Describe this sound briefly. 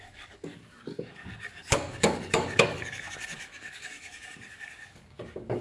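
Hammer-and-chisel blows and scraping on car-body steel as rusted floor-pan sheet metal is cut away. Sharp metallic knocks come in several separate runs, with clatter and scraping between them.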